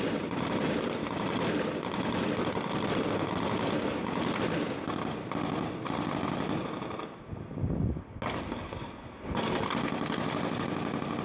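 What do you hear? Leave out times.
Sustained automatic gunfire.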